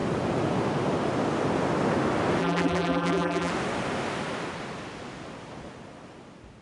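A rushing noise without pitch that swells to a peak a few seconds in, then fades away.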